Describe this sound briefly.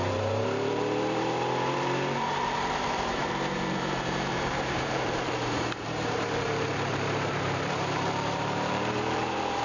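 Honda VFR800 Interceptor's V4 engine running at road speed.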